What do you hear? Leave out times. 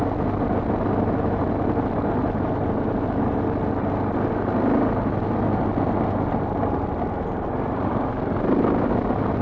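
Dual-sport motorcycle engine running steadily while the bike rides along a gravel dirt road.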